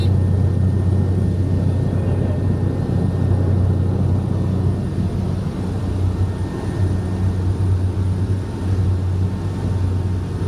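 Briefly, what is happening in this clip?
Seaplane's propeller engine running at takeoff power, heard from inside the cabin as a loud, steady deep drone.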